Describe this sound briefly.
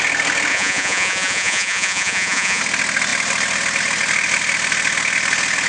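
Nissan Patrol Y61's RD28T 2.8-litre straight-six turbo diesel idling steadily.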